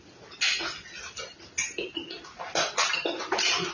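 Close-miked chewing and wet lip-smacking of soft, sticky starch and black soup eaten by hand: a string of irregular moist clicks and smacks after a quiet first half second.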